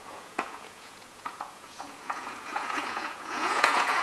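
Heavy lug-soled leather boots pressing on a toy model Corvette on a board: a few sharp clicks and knocks, then a rising crackling and scraping as the boot bears down on the car, loudest near the end.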